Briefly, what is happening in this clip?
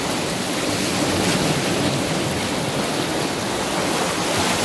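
Sea waves breaking and washing around large shoreline boulders.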